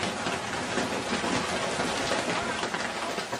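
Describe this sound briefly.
Heavy, wind-driven hail pelting down: a loud, steady din of countless small hits.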